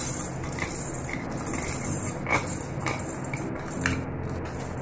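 A spatula clicking and scraping lightly against a hot kadai a handful of times as dry, unwashed sona moong dal is dry-roasted in it.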